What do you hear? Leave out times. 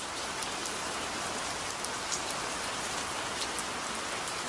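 Steady rain falling, a continuous even hiss with scattered drop ticks.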